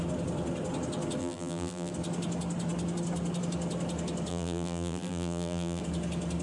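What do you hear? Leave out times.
Automatic three-lane V-fold hand towel paper machine with glue lamination running: a steady hum under a rapid, continuous mechanical clatter from its rollers and folding mechanism.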